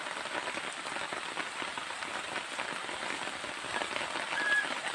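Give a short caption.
Steady patter like rain, a dense even crackle.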